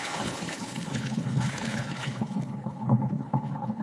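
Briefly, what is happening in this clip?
Spaghetti cooking water poured from a pot through a stainless-steel colander into a metal sink.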